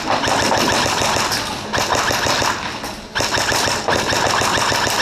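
Airsoft electric gun (AEG) firing on full auto: long bursts of rapid shots, roughly ten a second, with a brief pause about three seconds in.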